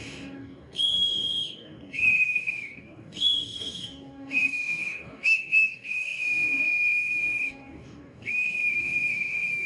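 A small whistle blown in a string of breathy notes that alternate between a higher and a lower pitch. Two quick short toots come about halfway, then two long held notes near the end. Each note sags slightly in pitch as it stops.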